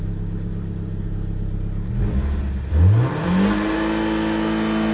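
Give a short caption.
BMW E46 318i's four-cylinder petrol engine idling, heard from inside the cabin.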